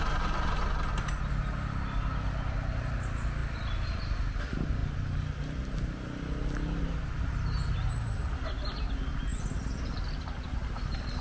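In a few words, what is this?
diesel railcar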